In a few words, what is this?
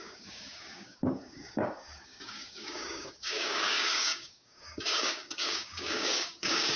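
rubbing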